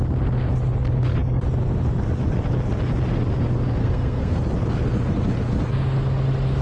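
Campagna T-Rex three-wheeler cruising at steady speed. Its BMW inline-six engine holds an even drone under wind and road noise, growing a little stronger near the end.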